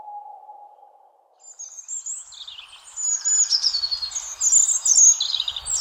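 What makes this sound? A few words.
songbirds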